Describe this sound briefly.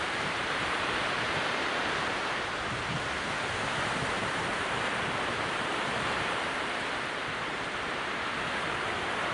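Calm sea at very low tide.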